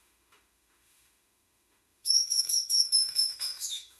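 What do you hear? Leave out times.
Lovebirds calling.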